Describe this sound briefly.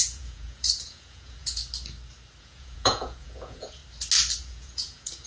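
Metal pliers crushing sunflower seeds and knocking against a ceramic bowl: a few sharp, separate clicks and cracks.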